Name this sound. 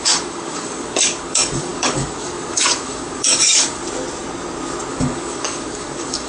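spoon and bowl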